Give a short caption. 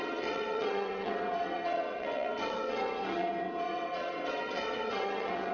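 Church bells ringing rounds: the back six of a ring of eight tower bells, with a 15-0-18 cwt tenor, striking in steady repeating order down the scale, heard from the ringing chamber.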